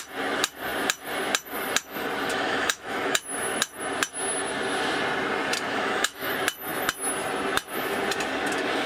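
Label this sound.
hammer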